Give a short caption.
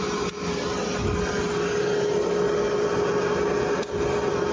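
Vacuum cleaner running steadily with a constant hum, its hose nozzle sucking dust off the busbars and breakers inside a distribution board.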